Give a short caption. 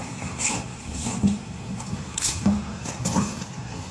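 Irregular knocks and taps of a cardboard smartphone box being handled, turned over and set down on a ceramic tile floor.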